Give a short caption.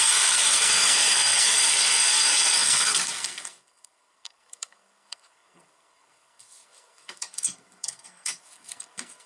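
Jigsaw running a thin hacksaw blade in a handled guide, sawing through a 15 × 30 mm rectangular metal tube, with the overlong, untrimmed blade rattling.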